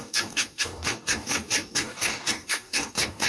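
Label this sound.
knife scraping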